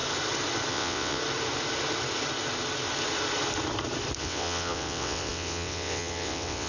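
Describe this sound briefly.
Cabin noise of a Boeing 737-700 on short final: the steady rush of its CFM56 engines and the airflow.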